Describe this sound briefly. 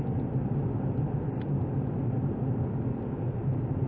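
Inside the cabin of a Suzuki Wagon R (MH23S) cruising on a country road: the steady hum of its small three-cylinder engine with road and tyre noise, and a few faint light ticks.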